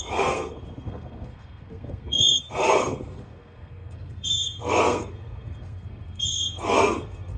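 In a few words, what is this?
whistle and group shout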